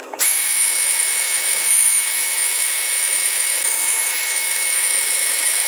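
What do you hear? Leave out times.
A few light clicks and scrapes of a utility knife prying at the edge of a laptop's aluminium base.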